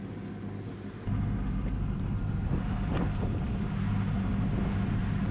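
Sailboat's inboard engine running steadily under way, a low even hum, with wind on the microphone and water rushing along the hull. It gets louder about a second in.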